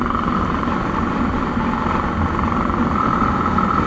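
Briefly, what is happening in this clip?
Suzuki motorcycle riding at road speed: engine running under wind and road noise, heard from the rider's position.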